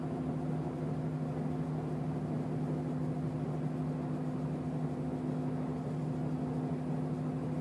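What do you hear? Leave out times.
Bus cabin sound of a NABI 40-LFW's Cummins ISL-G natural-gas engine and Allison B400R transmission cruising at a steady speed: an even drone with road and tyre noise.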